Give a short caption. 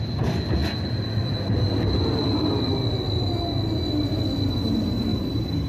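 Belkommunmash BKM 802E tram running on its rails: a steady rumble of wheels and running gear.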